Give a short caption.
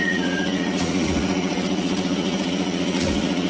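Electric stand mixer motor running steadily with an even hum, whipping egg whites and caster sugar into meringue. Light rustling and tapping of baking paper and a metal tray are heard over it.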